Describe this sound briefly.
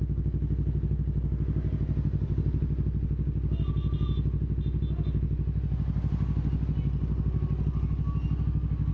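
Motorcycle engine running steadily at an even pitch, without revving up or down.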